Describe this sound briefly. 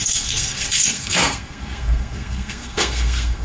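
A bicycle being handled and shifted about in a workshop.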